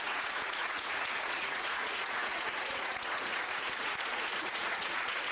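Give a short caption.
Audience applauding.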